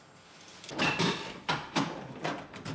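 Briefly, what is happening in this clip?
A door being unlocked and opened.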